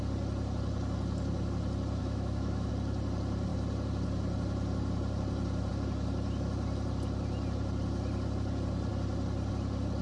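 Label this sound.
skid steer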